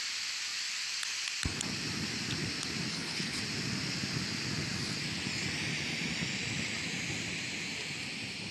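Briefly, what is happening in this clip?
Water poured from a soft bottle into a stove pot.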